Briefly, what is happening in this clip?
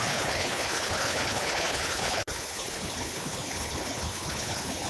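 Aber Falls waterfall: a steady, loud rush of water falling down a rock face into a foaming pool.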